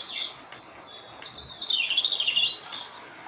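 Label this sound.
bird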